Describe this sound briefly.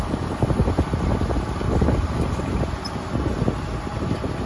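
Fendt 720 tractor's six-cylinder diesel engine running steadily under ploughing load as it pulls a reversible plough close past, with a steady whine over the engine.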